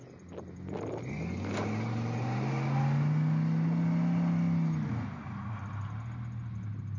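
Truck engine revving hard under load while pulling a stuck vehicle out of deep snow on a tow strap: the revs climb from about half a second in, hold high for a couple of seconds, then drop back to a steady idle.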